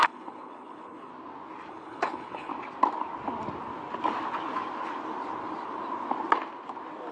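Crowd cheering cuts off abruptly just after the start. Then tennis balls are struck with rackets during a rally on a clay court, a few sharp pops spaced a second or more apart, over a quiet crowd murmur.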